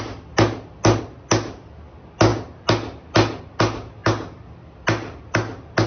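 Nylon hammer striking an annealed metal disc on a leather sandbag, steady sharp blows about two a second with a brief pause about one and a half seconds in, each with a short ring: the disc being sunk into a dish shape.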